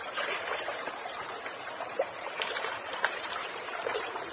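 Shallow muddy water trickling and splashing, with scattered small splashes and knocks as hands grope through the water and mud.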